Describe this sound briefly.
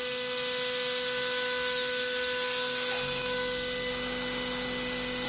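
High-frequency CNC milling spindle spinning freely at about 15,000 RPM with a steady whine, not cutting.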